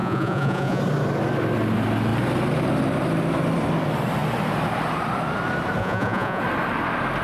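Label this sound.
siren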